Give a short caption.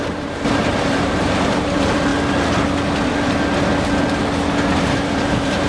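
Grimme Maxtron 620 self-propelled sugar beet harvester running, a steady engine and machinery hum.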